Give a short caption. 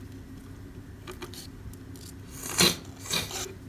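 Macrame cord being worked by hand into clove hitch knots: faint scratchy rustles and small clicks.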